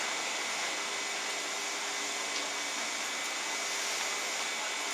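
Steady mechanical whir with a constant high whine from an electric commuter train standing at the platform with its doors open, its onboard equipment running; a brief knock right at the start.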